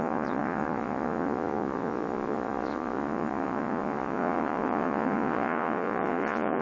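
Boeing 787-9 jet engines heard as a steady rushing noise that slowly grows louder as the plane approaches.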